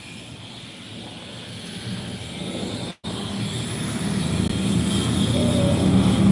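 Steady hiss, broken by a brief dropout about three seconds in; after it, louder street noise with a motor scooter riding past near the end.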